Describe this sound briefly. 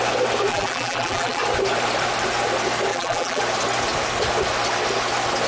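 Aquarium water trickling steadily, with small splashes scattered through it and a low steady hum underneath.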